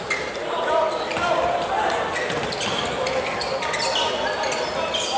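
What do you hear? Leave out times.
A futsal ball being kicked and bouncing on a hard wooden court, sharp knocks that ring around a large sports hall, with players' shouts and voices echoing throughout.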